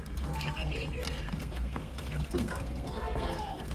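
Japanese quail in a pen: faint soft calls and scattered clicks over a steady low hum.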